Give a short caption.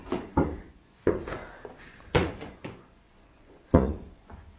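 Toy ball being kicked and bouncing on a hard tiled floor: about nine sharp thuds at uneven intervals, each with a short ringing tail.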